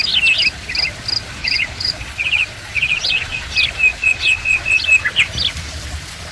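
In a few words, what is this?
bird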